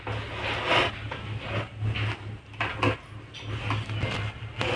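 Insulation being stripped off an electrical wire with a hand tool: a sharp click at the start, then irregular scraping and handling sounds, over a steady low hum.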